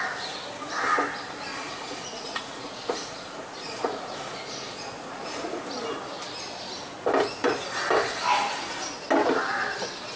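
Dry grated coconut rustling as a hand tosses it in a dry pan, with a run of sharp clicks and knocks from about seven and a half seconds in. Birds call in the background.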